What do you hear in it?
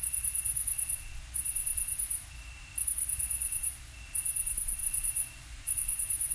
They Respond
Recorded about 10-20 Meters from sound source i guess. There are normal mid-range-crickets in there, too, but the hi-freq ones (Eneopterinae) were especially loud tonight, probably announcing an impending major sunflare.
Make sure to check out the -55cent downpitched version of this recording.
Chirp, Field-Recording, Grillen, Stereo, High-Frequency, 2021, Crickets, Grille, Atmosphere, Data-Sequence, Zirpen, Hi-Res, Sunflare, Alien, Signal, Germany